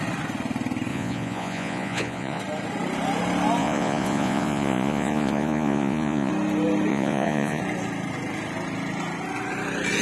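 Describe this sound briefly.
A small motorcycle engine running as the bike, heavily loaded with riders, pulls away along a dirt road.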